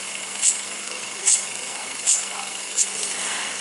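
Stampin' Blends alcohol marker tip flicked across cardstock: four short, faint strokes a little under a second apart.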